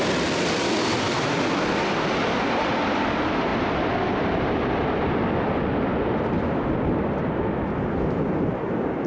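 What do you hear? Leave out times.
KLM Boeing 787-10 jet airliner on final approach, its engine and airframe noise swelling as it nears.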